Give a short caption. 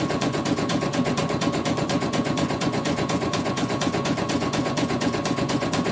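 CNY portable embroidery machine stitching: rapid, steady needle strokes with a steady high whine from its motors.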